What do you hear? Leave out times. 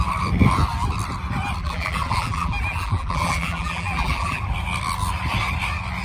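A flock of greater flamingos honking and chattering, many overlapping goose-like calls with no break, over a steady low rumble.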